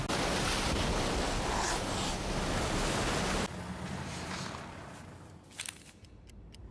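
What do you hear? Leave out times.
A steady rushing hiss of steam or smoke pouring from a disabled car.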